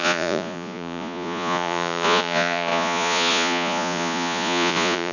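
Sports cars accelerating past one after another, their engines revving with a rising pitch; the loudest pull comes about two seconds in.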